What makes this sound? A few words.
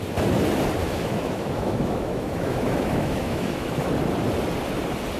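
rushing water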